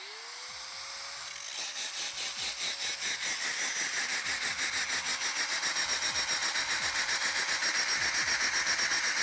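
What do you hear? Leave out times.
Kress angle grinder starting up with a rising whine and running with no load, its cutting disc spinning free. The sound grows louder and pulses rapidly.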